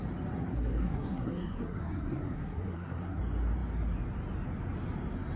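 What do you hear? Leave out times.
Backyard outdoor ambience.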